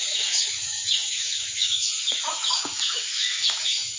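Birds chirping faintly, a run of short high calls repeating every fraction of a second, with a light click near the end.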